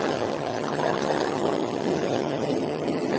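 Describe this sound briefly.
Sea waves washing in: a steady rush of water that swells and eases a little.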